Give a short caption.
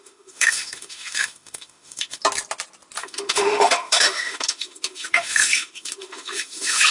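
Metal scoop and pitcher clinking and knocking against stainless steel brew pots, with drips and splashes of wet grain mash being ladled out for a thick decoction.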